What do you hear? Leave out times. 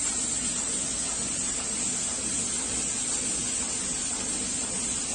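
Trumpf laser cutting machine, retrofitted with a fiber laser source, cutting sheet metal on the fly: a steady hiss of the cutting process with a high, even whine over the machine's running noise.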